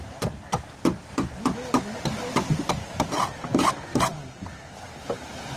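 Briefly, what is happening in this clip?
Hand tools chipping at the fibreglass hull of a boat around a damaged patch.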